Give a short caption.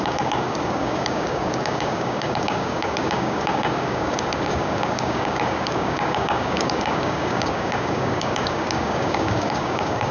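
Three-toed woodpecker pecking at a conifer trunk.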